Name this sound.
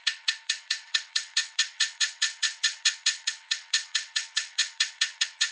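hammer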